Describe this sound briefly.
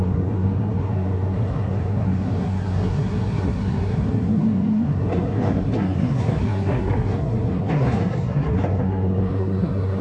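Amphibious excavator's diesel engine running steadily.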